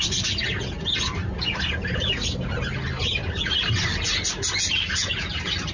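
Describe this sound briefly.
A flock of cockatiels chirping and chattering without a pause, many quick calls overlapping, with louder bouts now and then.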